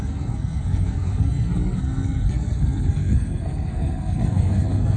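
Floodwater rushing past a low-level road bridge, a steady low roar, with a truck crossing the bridge.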